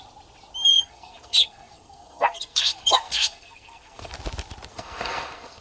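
Fork-tailed drongo giving a series of sharp, harsh alarm calls: a false alarm meant to scare meerkats off their food. From about three and a half seconds in, a quick run of wingbeats follows as the bird takes off.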